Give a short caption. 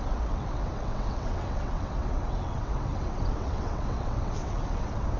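Steady low rumbling noise of wind on the microphone, with a faint, steady high-pitched whine above it.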